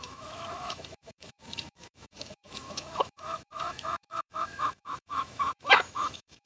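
Domestic hens clucking: a drawn-out call near the start, then a run of quick, even clucks at about four a second. Two sharp clicks cut in, the louder one about five and a half seconds in.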